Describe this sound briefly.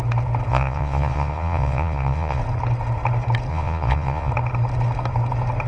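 Wind and riding rumble on a bicycle's handlebar-mounted GoPro: a steady low rush from wind and road vibration, with tyre noise on wet pavement.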